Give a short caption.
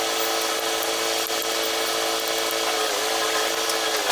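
A power tool's electric motor running steadily.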